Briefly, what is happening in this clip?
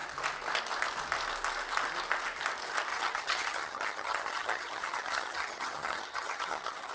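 A small audience applauding.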